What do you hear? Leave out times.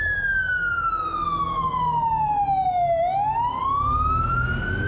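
Fire engine siren wailing.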